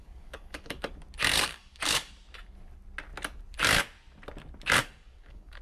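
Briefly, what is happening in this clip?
A cordless power driver runs in the 10 mm bolts of a transfer case tail housing in short, loud bursts.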